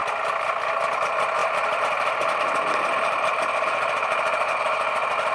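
Rotax 582 two-stroke twin aircraft engine idling steadily, just after a key start. Its centrifugal clutch is disengaged below 2400 rpm, so the engine spins while the propeller stays still.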